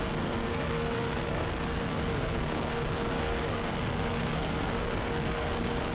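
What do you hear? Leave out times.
Loud, steady rush of wind and road noise over a motorcycle-mounted camera, with an engine drone holding one steady pitch at cruising speed.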